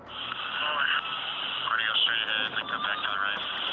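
A radio transmission: a man's voice, garbled and unintelligible, coming through a narrow, tinny channel with a steady hiss over it.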